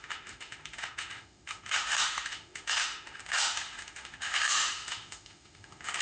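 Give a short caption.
A 3x3 Rubik's Cube being turned quickly by hand: quick runs of plastic clicking and clacking as the layers rotate, broken by short pauses.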